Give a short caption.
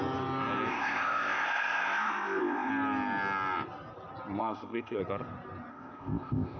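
Young cattle mooing.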